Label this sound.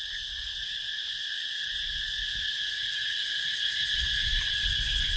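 insects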